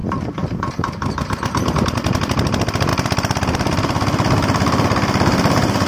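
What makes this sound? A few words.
diesel engine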